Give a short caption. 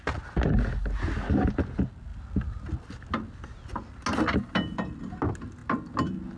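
Irregular metallic knocks and clanks from a car's old rear shock absorber being worked loose from its mount and handled.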